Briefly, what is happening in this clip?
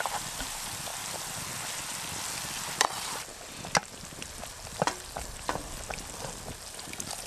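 Campfire cooking over hot coals: a pot bubbling and food sizzling, with a spoon stirring and clicking against the metal pot in many sharp clicks.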